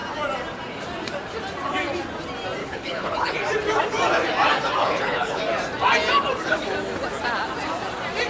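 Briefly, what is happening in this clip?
Chatter of many passersby talking at once on a busy street, with no single voice standing out.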